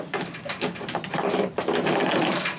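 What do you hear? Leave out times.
A dog's metal tie-out chain rattling and scraping over wooden floorboards in uneven bursts as the dog moves about, with the rustle of the dog pawing at a cloth.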